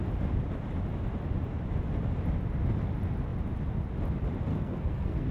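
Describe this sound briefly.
Strong wind buffeting the microphone: a low, rumbling noise that rises and falls with the gusts.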